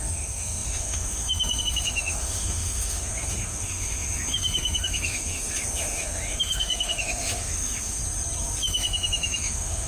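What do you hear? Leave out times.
Steady high-pitched insect chorus.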